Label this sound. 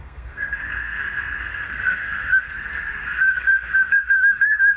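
whistle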